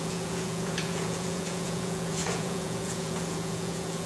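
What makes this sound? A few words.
hum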